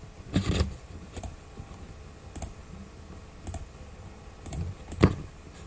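Computer mouse clicks, several sharp single clicks at irregular intervals, the loudest about five seconds in.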